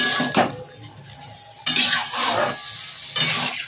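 A spatula stirring and scraping a thick potato and pea mixture around a metal kadai over the heat, in three strokes about a second and a half apart, with the food sizzling.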